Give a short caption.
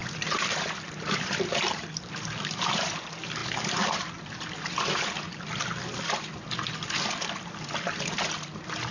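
Danby DWM17WDB portable top-load washer agitating in its wash cycle: clothes and water are whipped back and forth, giving a regular rhythm of swishing and splashing surges over a steady low motor hum.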